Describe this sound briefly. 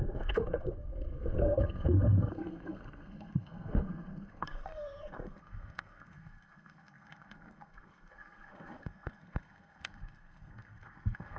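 Underwater sound through the camera.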